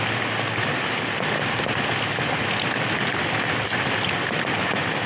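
Rain falling on shallow floodwater and wet ground: a steady patter with scattered louder drops.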